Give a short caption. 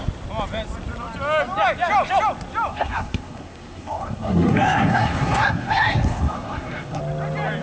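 Distant shouting voices of players and people at the sideline calling out across the soccer field, with no clear words.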